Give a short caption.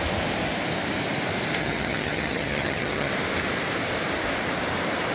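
Small rocky mountain stream running over stones: a steady, even rush of water.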